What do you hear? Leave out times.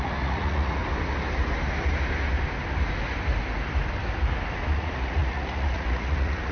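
City street traffic: a steady wash of cars going past, with a low rumble and one or two vehicles swelling louder and fading.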